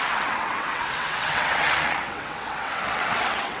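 Road traffic noise: a steady rush of tyre and engine noise with a low hum, swelling near the middle as a vehicle passes.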